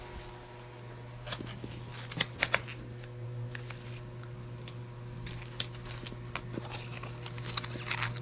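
Clear plastic takeaway food containers being handled and their lids pressed shut by hand, giving scattered sharp plastic clicks and taps, more frequent in the second half, over a steady low hum.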